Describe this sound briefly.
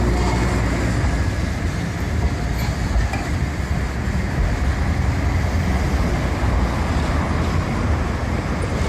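Street tram pulling away along street tracks, its motors whining and rising in pitch as it gathers speed, with wheels clicking over rail joints and crossings.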